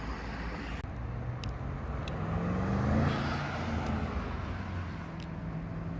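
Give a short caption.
Car engines accelerating hard past on the street, each run a rising pitch that drops back at the gear change and climbs again. The sound cuts between several separate passes.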